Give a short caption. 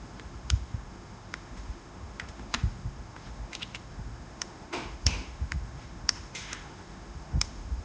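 Irregular sharp clicks and light taps of plastic handheld remote controls being picked up, set down on a table and having their buttons pressed.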